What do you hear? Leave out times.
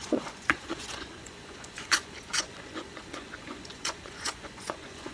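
Close-up eating sounds of a person chewing a burger and fries: soft chewing and mouth sounds broken by many sharp, irregular clicks and smacks.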